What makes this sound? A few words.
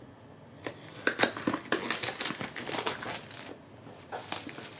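plastic wrap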